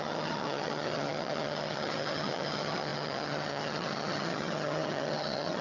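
Steady whine and hum of a radio-controlled Liebherr 944 model excavator's hydraulic pump as it raises a loaded bucket, the tone firming up and rising slightly about five seconds in. It sits over a constant wash of hall noise.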